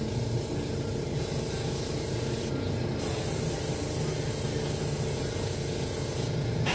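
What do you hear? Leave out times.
Airbrush spraying in passes: a steady hiss of air with a few brief stronger bursts, over a steady low hum.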